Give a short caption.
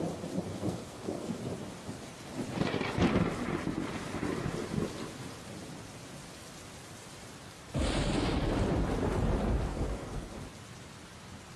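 Steady rain with thunder rumbling again and again through it.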